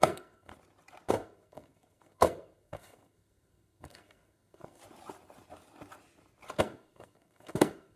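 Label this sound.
object impacts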